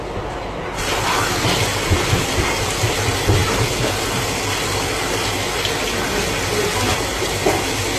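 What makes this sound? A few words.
water tap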